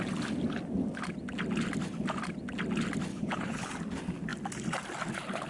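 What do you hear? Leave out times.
Shallow water sloshing and splashing as a person wades and rinses a fish by hand, with scattered clicks and knocks throughout.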